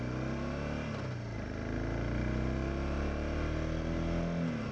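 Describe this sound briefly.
2007 BMW F650 GS single-cylinder engine running at a steady cruise.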